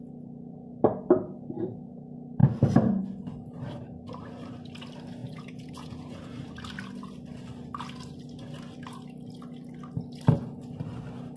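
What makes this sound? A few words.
knife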